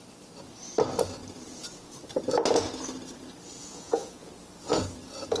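Workbench handling sounds: a handful of short, sharp knocks and clatters of hard objects being moved and set down, loudest as a small cluster about two and a half seconds in.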